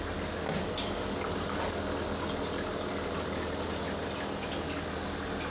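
Steady water flow and low hum from a reef aquarium's pumps and circulation. A single sharp knock sounds about half a second in.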